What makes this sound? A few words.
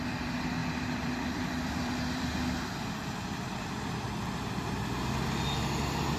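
fire engine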